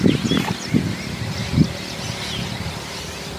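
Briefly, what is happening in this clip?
Several birds chirping and singing, with irregular low rumbles coming and going underneath.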